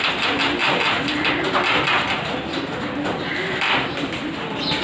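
A flock of pigeons cooing over and over, with bursts of wing flapping as birds take off and land, thickest in the first two seconds and again about four seconds in.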